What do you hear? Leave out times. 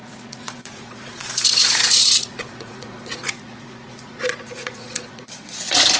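Kitchen sounds of making a smoothie: ingredients tipped and milk poured into a blender jar, with short clattering handling sounds over a steady low hum.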